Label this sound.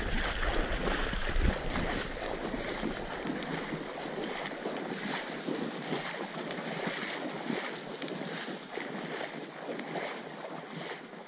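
dog swimming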